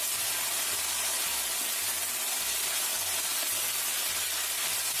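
Chicken pieces sizzling in a wok in a soy and brown-sugar sauce cooked down to a thick glaze, stirred with a wooden spatula: a steady frying hiss.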